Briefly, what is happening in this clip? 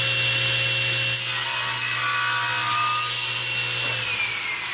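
SawStop table saw running.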